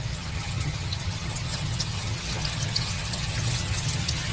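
Kebabs shallow-frying in a little oil: a steady sizzle with scattered small crackles, over a low steady hum.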